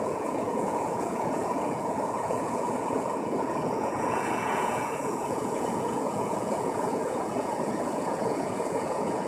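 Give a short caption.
Gas blowtorch burning at full flame, a steady rushing noise as it fires into the opening of a small brick furnace.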